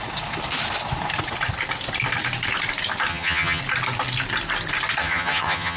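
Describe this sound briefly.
Egg chicken roll slices frying in oil in a pan over a low flame, the oil sizzling with a steady hiss and many small irregular crackles and pops.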